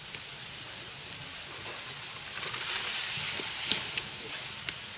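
Capsicum-tomato curry cooking in a pan: a steady sizzling hiss with a few sharp crackles, growing louder about halfway through.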